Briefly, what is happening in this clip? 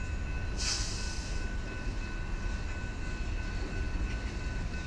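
Freight train cars rolling past on jointed track, a steady low rumble of wheels on rails.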